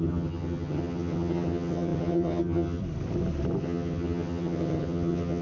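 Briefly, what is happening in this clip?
Kawasaki JS550SX stand-up jet ski's two-stroke twin, fitted with a Coffman half-pipe exhaust, running hard under way over rushing water. The pitch rises and falls several times as the throttle changes.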